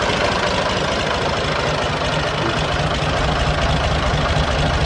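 Ford 4630 tractor's diesel engine running steadily with a knocking clatter, its low rumble growing a little stronger about halfway through.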